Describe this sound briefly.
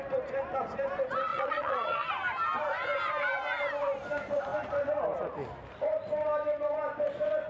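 Spectators shouting and cheering on the racers, many voices at once with long drawn-out calls.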